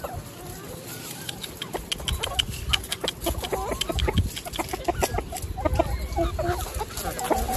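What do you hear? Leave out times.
A flock of chickens, mostly hens, clucking as they feed on scraps, with short calls scattered throughout.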